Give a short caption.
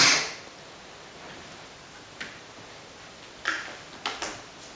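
Battery-powered ride-on toy quad's electric drive motor and gearbox whirring in bursts as it drives and stops.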